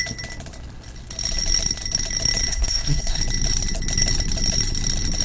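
A die rattled fast inside a clear drinking glass, clicking against the walls and setting the glass ringing. A couple of clinks come first, then a steady rattle from about a second in that ends in a thud.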